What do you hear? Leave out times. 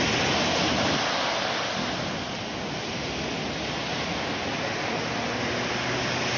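Sea surf breaking on a sandy beach.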